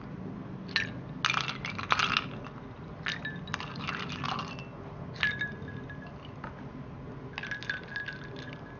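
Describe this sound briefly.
A wooden spoon and ice cubes clinking and knocking against a glass mug of iced coffee, in irregular clusters, several strikes leaving a brief glassy ring.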